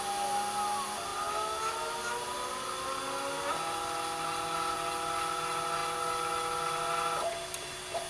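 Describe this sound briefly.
Stepper motors of a hobby CNC router whining as the gantry moves, several tones gliding up and down as the axes speed up and slow down.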